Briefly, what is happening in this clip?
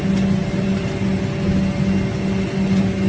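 Steady airliner cabin hum.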